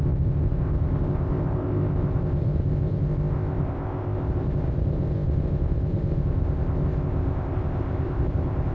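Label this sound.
rumble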